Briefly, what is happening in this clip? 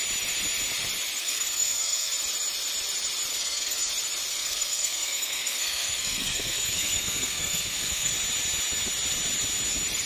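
Angle grinder running with a steady high-pitched whine, its abrasive disc grinding the steel jaws of wire-cutting pliers with a continuous hiss, reshaping a broken cutting tip.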